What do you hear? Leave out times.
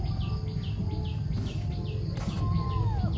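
Young ginger kitten meowing.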